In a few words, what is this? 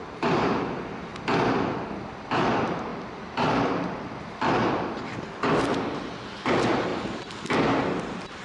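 drum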